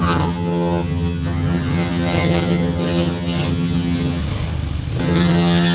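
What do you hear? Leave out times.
Dirt bike engines revving up and down as riders go round a dirt track.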